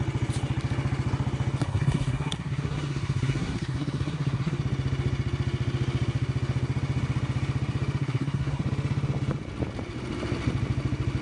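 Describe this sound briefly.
Motorcycle engine running with a rapid, even beat while the bike is ridden.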